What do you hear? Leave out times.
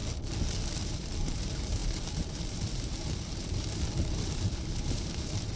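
Heavy rain hitting a moving car's windshield and body, with steady road and tyre noise, heard from inside the cabin.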